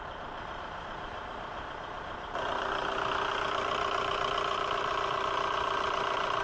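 Volkswagen 1.9 L ALH TDI four-cylinder turbodiesel idling steadily as it warms up after a thermostat replacement. It is muffled at first, then louder and closer from about two and a half seconds in, with a fast, even diesel clatter.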